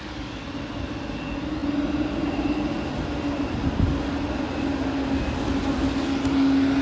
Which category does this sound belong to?
Sound effects > Vehicles